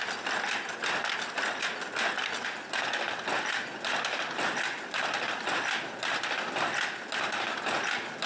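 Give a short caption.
Early Shōwa-era Toyoda automatic power loom running and weaving: a fast, steady mechanical clatter of rapid clicks and knocks.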